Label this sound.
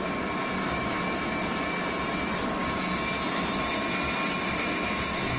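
electric motor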